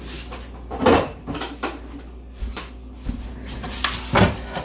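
A few sharp knocks and bumps from things being handled in a kitchen. The loudest comes about a second in, and two more fall near the end, with faint scuffing between.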